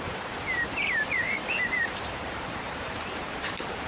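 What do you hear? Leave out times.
Small birds chirping on and off over a steady outdoor background hiss.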